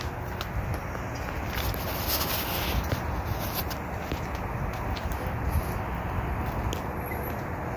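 Footsteps and handheld phone handling noise as a person walks outdoors, over a steady low rumble, with a few faint clicks scattered through.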